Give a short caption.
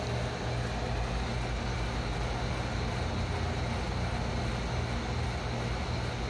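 Stout being poured slowly from a can into a tilted glass, over a steady low hum and hiss of machinery in the background.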